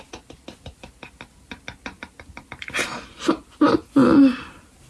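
Fingers squashing a prosthetic nose made of special-effects modelling putty: a run of faint small clicks and squishes. About three and a half seconds in come a few short, louder voice sounds.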